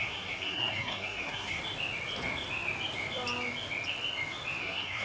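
Steady run of short high chirps, about three a second, alternating between a higher and a lower note.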